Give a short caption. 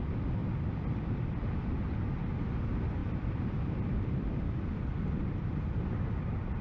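Steady rush of wind and road noise from riding a YUME X7 electric scooter at speed, heaviest in the low end.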